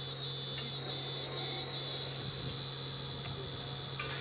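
Truck-mounted borewell drilling rig running with a steady low hum, under a loud, steady high-pitched shrill that cuts out briefly several times in the first two seconds.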